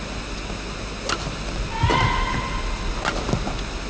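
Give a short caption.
Badminton rally.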